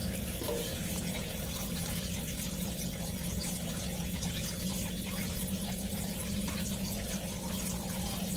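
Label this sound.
room hum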